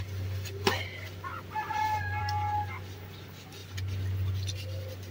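Near-quiet, with one faint animal call, a held even note lasting about a second, and a few sharp clicks.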